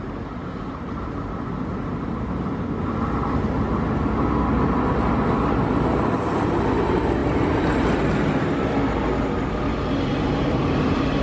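A DF4B diesel-electric locomotive, with its 16-cylinder diesel engine running, approaches and passes, growing louder over the first half. Then its train of freight wagons rolls by on the rails at a steady level.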